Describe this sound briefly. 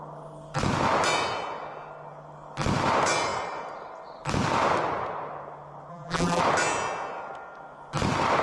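Nine shots from a Smith & Wesson M&P Shield EZ pistol firing .380 ACP Speer Gold Dot rounds.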